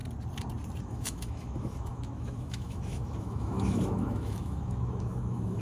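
Steady low outdoor rumble with a few faint clicks in the first half and a brief soft sound about three and a half seconds in.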